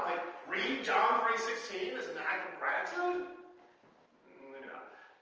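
A man's voice preaching: speech only, trailing off into a quieter pause near the end.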